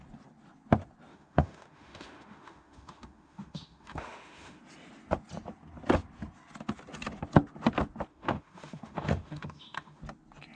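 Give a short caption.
Hard plastic engine-bay parts being handled: the engine cover and air-intake pieces are lifted, shifted and pressed into place, giving irregular clicks and knocks.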